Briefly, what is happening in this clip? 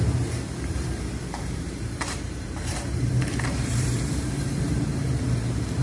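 Metal spatula clinking and scraping on the pan as a frying aloo paratha is pressed and turned.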